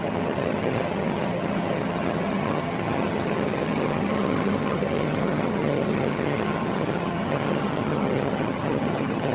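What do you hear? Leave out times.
York reciprocating chiller running: a loud, steady mechanical hum of the machinery.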